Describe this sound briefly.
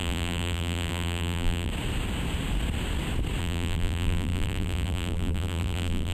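Heavy storm surf breaking in a loud, steady wash of noise, with wind buffeting the microphone.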